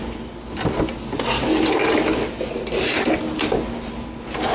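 Cotton fabric rustling and sliding across the sewing machine bed as the sewn piece is pulled out from under the presser foot, with a few short sharp clicks from handling the machine.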